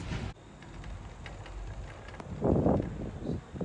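Low rumble of a moving gondola cabin on its cable, with a louder rumbling surge about three-quarters of the way through. The higher hiss cuts off abruptly half a second in.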